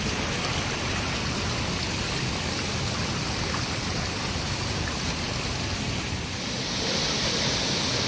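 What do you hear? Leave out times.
Waterfall's rushing water, a steady even noise with no distinct events.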